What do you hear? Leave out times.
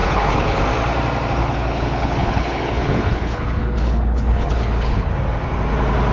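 Farm vehicle's diesel engine running steadily, a continuous low hum with only small shifts in pitch.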